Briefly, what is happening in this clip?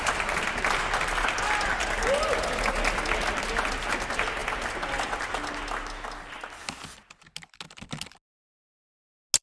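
Concert hall audience applauding steadily.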